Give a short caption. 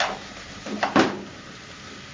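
Wiener sausages and vegetables stir-frying in a frying pan: a steady sizzle, with irregular clacks of chopsticks against the pan as the food is stirred.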